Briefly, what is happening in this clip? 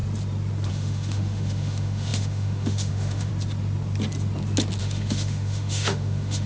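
Hands tying a twine bow around a cardstock panel: faint rustling, scraping and light ticking of the twine and card, over a steady low hum.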